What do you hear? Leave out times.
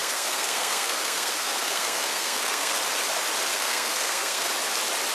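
Steady rain falling on pavement: an even, unbroken hiss of many drops, with no changes in strength.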